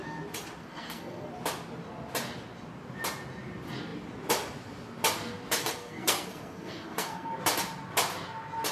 CERN, Geneva, Switzerland - Spark chamber in the CERN exposition
Spark chamber is a device for detection and real-time visualization of charged particles produced when cosmic rays hit the Earth atmosphere. What you hear is a stream of sparks appearing on arrays of electrodes inside the chamber each time a charged particle flies through the chamber.
France métropolitaine, European Union